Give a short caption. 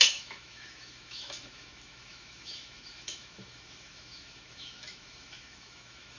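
Metal needles and parts of a circular sock knitting machine clicking and rattling as they are handled.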